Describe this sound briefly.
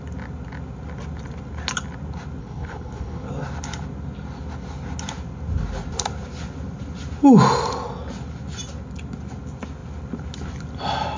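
Scattered computer-keyboard clicks and a few short breathy sniffs or exhales.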